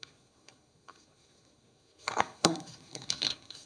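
Objects being handled on a tabletop: a few faint clicks, then a louder cluster of knocks and clinks about halfway through as items are moved and a plastic bottle is picked up.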